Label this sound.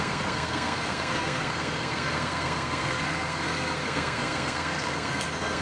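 impact wrench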